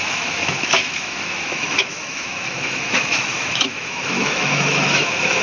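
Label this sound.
sewing machine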